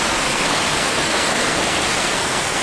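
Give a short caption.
Water spilling over a river weir and rushing through rocky rapids: a loud, steady rush.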